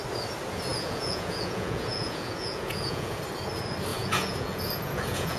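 PCC streetcar rolling past close by, its steel wheels rumbling on the rails, with one sharp click about three-quarters of the way through. Short high chirps repeat over the rumble.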